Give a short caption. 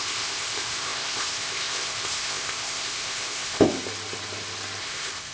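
Chicken breast pieces sizzling steadily in hot oil in a nonstick frying pan, with a few sharp knocks of a wooden spatula against the pan as they are stirred.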